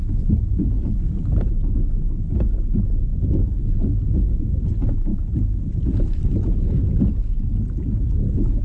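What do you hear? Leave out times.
Wind buffeting the microphone in a heavy low rumble, with small waves slapping and knocking against a kayak hull.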